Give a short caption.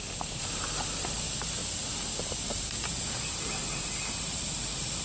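Steady, high-pitched drone of insects, with a few faint clicks of footsteps on gravel.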